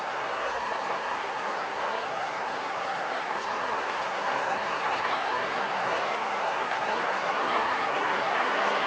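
Distant train approaching along the rails: a steady rushing rumble that slowly grows louder, with birds chirping faintly.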